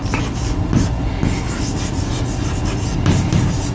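Chalk writing on a chalkboard: faint strokes with several sharp taps as the chalk strikes the board to form letters.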